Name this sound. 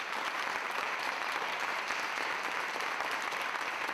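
audience applause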